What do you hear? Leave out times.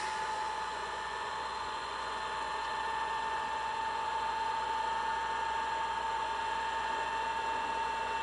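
BVZ metre-gauge electric train rolling in and stopping, with wheel and rail clicks and brief brake squeal.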